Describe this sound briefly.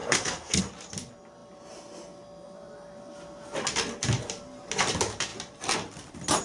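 Bursts of clicking and knocking on a wooden floor as a Bernese mountain dog moves about on its claws and a toddler pushes a floor wiper mop, coming in several clusters with quieter gaps between.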